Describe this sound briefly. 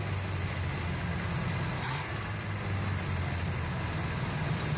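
An RV's 454 V8 engine idling unevenly, its speed wandering up and down, with occasional sharp clicks. The engine has been running rough.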